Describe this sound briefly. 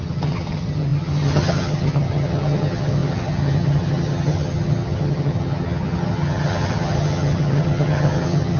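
Interior of a Scania OmniLink city bus under way.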